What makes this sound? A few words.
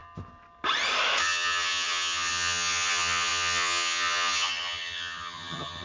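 circular saw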